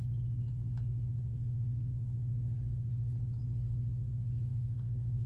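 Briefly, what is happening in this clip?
A steady low hum, with a few faint soft ticks over it.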